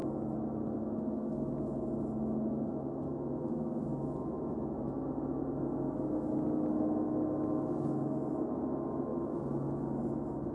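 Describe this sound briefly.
Large hanging gongs played continuously with soft felt mallets, as in a gong bath.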